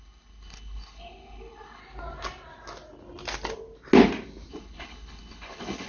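Cardboard box being handled and moved over a tray of wristwatches: faint rustling and scraping, one sharp knock about four seconds in, then a burst of rustling and scraping near the end.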